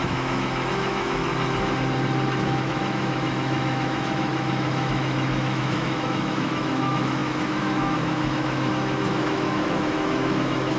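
Case IH STX485 Quadtrac's Cummins QSX15 six-cylinder diesel engine idling steadily.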